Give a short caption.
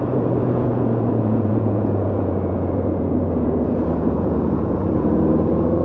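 Motorcycle engine under way, its note rising in a series of short climbs, falling away.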